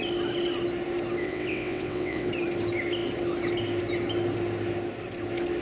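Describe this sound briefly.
Northern cardinal nestlings begging at the nest.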